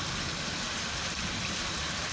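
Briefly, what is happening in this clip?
Steady rain falling during a thunderstorm, with faint low rumbles of distant thunder now and then.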